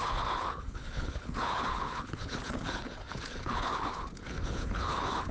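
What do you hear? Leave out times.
Mountain bike riding fast down a dirt forest trail: steady rumble and rattle of knobby tyres and frame over the ground.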